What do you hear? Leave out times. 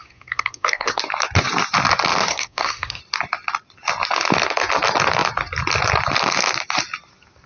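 Hands squeezing and crumpling a handmade paper blind bag: crisp paper crinkling in several bouts with short pauses between.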